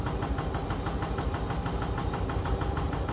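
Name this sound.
washing machine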